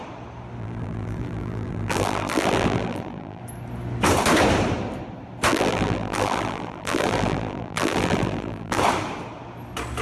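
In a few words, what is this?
gunshot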